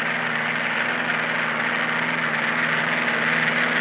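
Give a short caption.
Single-engine propeller aircraft running steadily.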